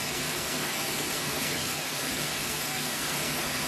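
Pork belly and kimchi sizzling on a Korean barbecue grill over high heat: a steady, even hiss.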